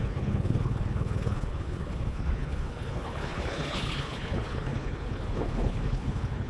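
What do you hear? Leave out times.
Motor scooter's small engine running while being ridden along a city street, its low note shifting a few times with speed, mixed with road and traffic noise and a few brief swells of hiss from passing vehicles.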